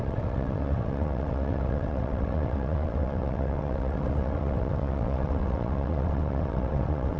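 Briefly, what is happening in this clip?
Semi-truck's diesel engine running steadily, heard inside the cab as a low drone with a steady hum.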